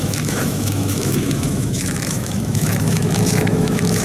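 A car engine running at idle, a steady low hum, under rough crackling wind and handling noise on a handheld camera's microphone.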